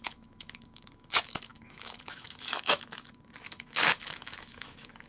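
Foil Pokémon booster pack wrapper crinkling and tearing as it is opened by hand, with three louder crackles about a second and a half, three and four seconds in.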